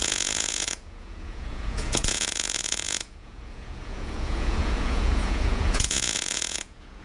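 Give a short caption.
Electric arc welder crackling in bursts as a weld blob is built up on a broken exhaust stud in an LSX cylinder head.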